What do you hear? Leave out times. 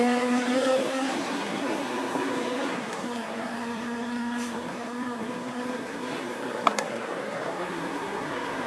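Lamborghini Aventador Roadster's V12 pulling away.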